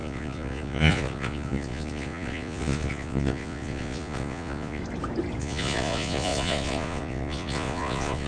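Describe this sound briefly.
Used motor oil and engine flush draining from the crankcase, trickling and dripping into a metal drain bucket.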